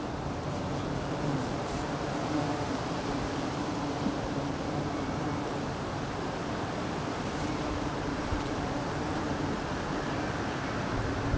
Soundscapes > Urban
Bumblebees and honeybees buzzing around a wisteria bush in an urban garden in Spring. I haven't put it in that pack because of the change of microphone position and recording level. The recorder is placed right up among the blossoms, but you can still hear various sounds of the surrounding environment: passing cars, sirens, wind chimes, wind, human activity, and birds (Northern Cardinal and Carolina Wren). Recorded on 2025-05-07 at about 16:30. Recorder: Sony PCM-D50, mics in 120-degree (wide) position, using a windscreen. Processing: 2-octave high-pass filter at 100Hz.